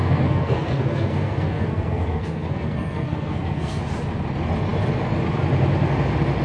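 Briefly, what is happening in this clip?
The Cummins ISL9 diesel of a NABI 40-SFW transit bus with a ZF Ecolife automatic transmission, heard from inside the bus while it runs. The low engine drone swells and eases several times.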